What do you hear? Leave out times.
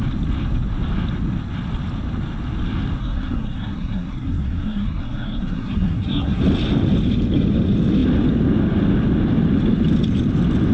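Steady low rumble of a small fishing boat under way at trolling speed, with wind buffeting the microphone.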